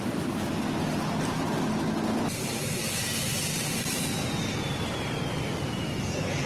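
Steady outdoor background noise, a low rumble with hiss, that changes abruptly about two seconds in. After the change a faint whistle slowly falls in pitch.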